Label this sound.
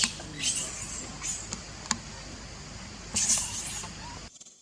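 monkey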